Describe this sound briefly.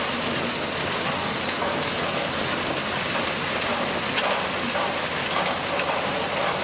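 Diesel engine of a sugar cane elevator-loader running steadily at low speed.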